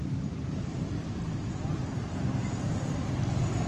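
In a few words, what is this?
vehicle engine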